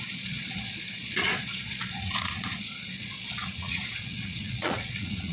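Garlic frying in hot mustard oil in a steel kadhai, sizzling steadily as it browns, with a couple of sharper pops.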